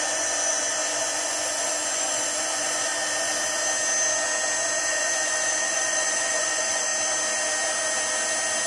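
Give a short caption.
Tacklife cordless heat gun running steadily, its fan blowing hot air with a steady whine over the rushing airflow.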